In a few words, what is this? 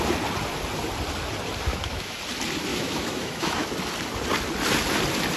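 ocean waves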